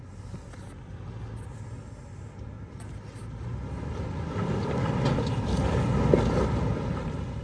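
Toyota Land Cruiser's V8 engine working at crawling speed over rocks, the throttle building from about halfway through as the SUV is pushed up over a rock under its rear wheel, then easing off near the end. A short sharp knock comes about six seconds in, at the loudest point.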